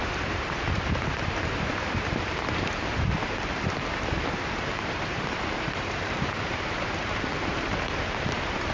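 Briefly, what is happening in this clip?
Steady rain falling through a leafy forest, an even hiss of drops on leaves and ground, with single sharp taps now and then.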